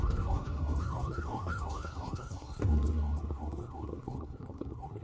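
Police siren in a fast yelp, its pitch rising and falling about three times a second, with a deep boom about three seconds in.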